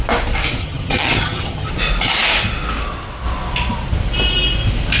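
Metal clicks and clatter of a phone motherboard being set and clamped in a metal PCB holder fixture: a handful of sharp knocks with one longer scrape about two seconds in, over a low steady hum.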